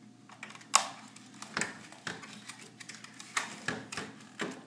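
Irregular sharp clicks and rattles of metal and plastic as a Xeon Phi coprocessor card assembly and its power cables are handled in an open server sled's sheet-metal chassis. The loudest single click comes about half a second in.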